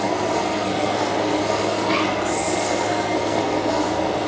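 Interior running noise of an SMRT C151 metro train travelling at speed: a steady hum and rumble of wheels on rail, with a brief click about two seconds in.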